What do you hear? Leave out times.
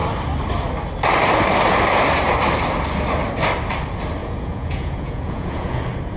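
Building demolition: a steady low rumble of diesel machinery.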